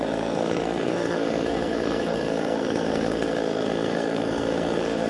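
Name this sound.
chainsaw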